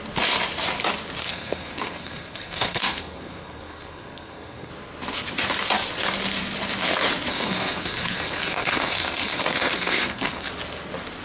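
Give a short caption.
Scissors cutting open a brown paper envelope, the paper crinkling and tearing in quick crackling runs.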